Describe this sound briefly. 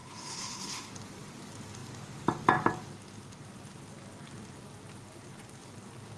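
Pilao rice and chickpeas simmering in a large pot, a steady bubbling sizzle as the water cooks down.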